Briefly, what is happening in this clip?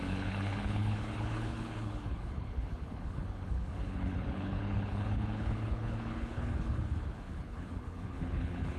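Mercedes-Benz 1313 truck with a 1518 engine and a straight exhaust accelerating up through its gears.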